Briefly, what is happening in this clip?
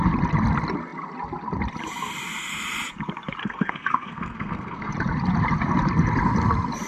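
Scuba diver breathing through a regulator underwater: a short hiss on each inhale.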